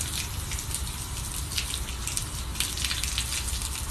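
Thin stream of water from a garden hose splashing steadily onto a concrete floor, with scattered sharper spatters; it cuts off suddenly near the end.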